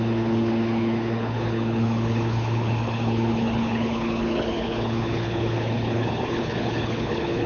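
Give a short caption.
Meitetsu 2200 series electric train pulling out of a station. A steady hum while it stands gives way to a rising electric motor whine as it accelerates, with wheels rumbling past.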